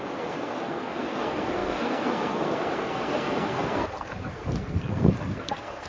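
Sea surf washing steadily, with wind, for about four seconds, then cutting off suddenly to a quieter sound with a few scattered knocks and thumps.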